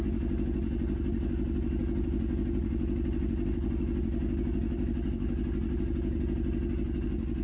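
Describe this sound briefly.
Yamaha RX-1 snowmobile's four-stroke inline-four engine idling steadily.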